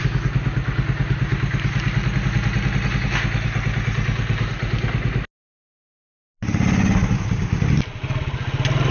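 Motorcycle engine idling with an even, rapid putter. It cuts out abruptly for about a second, then the motorcycle is heard running under way with a steady engine note.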